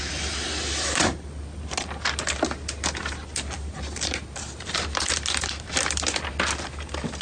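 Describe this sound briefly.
Protective plastic film being peeled off the back of an iPad.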